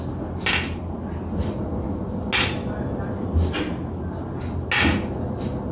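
Metal knitting needles clicking together during hand-knitting of a purl row: four short sharp clicks at uneven intervals.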